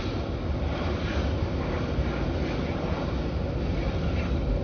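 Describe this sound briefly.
Steady road-traffic rumble, with scattered brief higher-pitched sounds over it.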